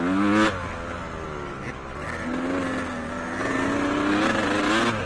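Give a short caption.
Several motocross bikes racing, their engines revving up and dropping again and again as they accelerate and shift.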